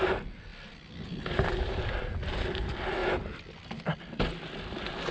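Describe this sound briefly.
Mountain bike riding a run over dirt jumps: knobby tyres rolling and scraping on packed dirt in several swelling surges, with wind rumbling on the microphone.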